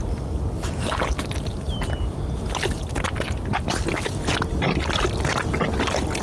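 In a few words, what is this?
boots in mud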